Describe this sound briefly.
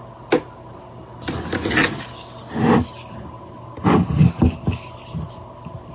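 A metal blade slicing and scraping through the paper seal stickers on a wooden cigar box, in short irregular strokes. Light clicks and knocks come from handling the box.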